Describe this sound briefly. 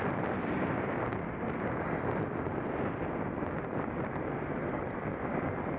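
Steady wind rush on the microphone of a moving Honda CBF125 motorcycle, with the low hum of its single-cylinder engine underneath, rising and falling in pitch.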